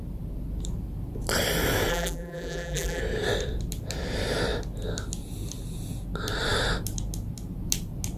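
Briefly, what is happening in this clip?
A plastic action figure being handled and posed: scattered light clicks and rubbing of its jointed plastic parts, with a few longer rustling hisses, over a low steady hum.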